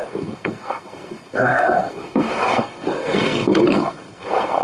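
Irregular scrapes, rustles and a few sharp knocks as a landed fish is handled in a landing net against the boat.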